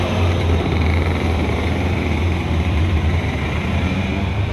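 Two-stroke racing kart engine idling steadily while the kart stands still.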